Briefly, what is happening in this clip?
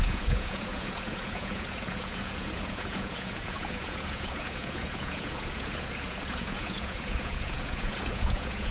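Small garden-pond waterfall splashing steadily over rocks into the pond.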